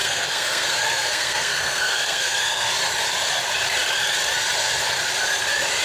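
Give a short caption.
Several Scalextric slot cars running laps on a plastic track: a steady whirring of their small electric motors and pickup braids, with a whine that rises and falls over and over as the cars speed up on the straights and slow for the corners.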